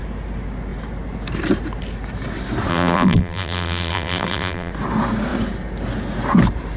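Handling noises around a car's centre console: a light click about one and a half seconds in, then two soft thumps, about two and a half and six seconds in, over a low steady hum.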